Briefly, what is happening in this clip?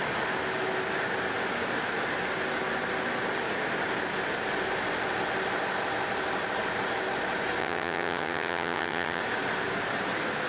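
KiHa 48 diesel railcar standing at the platform with its engine running, a loud, steady, unchanging engine noise.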